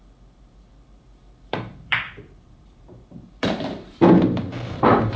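A pool shot: a sharp cue-tip click on the cue ball about one and a half seconds in, the click of the cue ball striking the object ball just after, then heavy thunks from about three and a half seconds in as the pocketed ball drops through the corner pocket into the table's ball return, the loudest two about a second apart.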